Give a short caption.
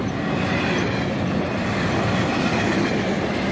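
Intermodal freight train cars, double-stack containers and trailers on flatcars, rolling past close by: a steady loud rumble and clatter of steel wheels over the rails, with brief high wheel squeals now and then.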